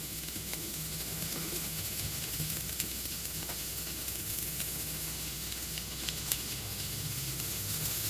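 Sliced onion, capsicum and green chilli sizzling steadily in hot oil in a kadai, with a few faint clicks.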